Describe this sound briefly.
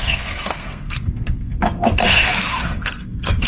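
A 3/4-inch impact wrench hammering a car's wheel lug nuts loose, in about seven bursts.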